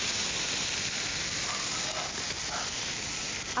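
Chicken strips and sliced button mushrooms sizzling steadily in hot olive oil in a non-stick frying pan over high heat, stirred with a silicone spatula. The chicken is being seared only until it loses its raw colour.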